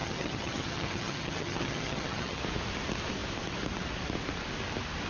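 Kegon Falls rushing: a loud, steady wash of falling water with no let-up.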